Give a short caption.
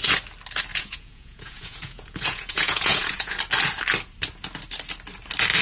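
Packing tape being peeled and ripped off a paper-wrapped parcel, in irregular bursts of ripping with paper crinkling in between.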